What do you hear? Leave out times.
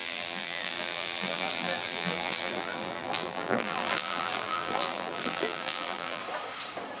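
GWR 42xx class 2-8-0 tank locomotive hissing steam.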